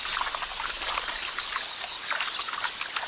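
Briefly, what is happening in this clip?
A flock of quelea twittering at a waterhole, with many short splashes in the shallow water as terrapins attack the drinking birds.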